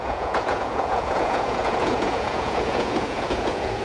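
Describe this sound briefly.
A 6000-series electric local train running past on the rails, wheels clacking over rail joints.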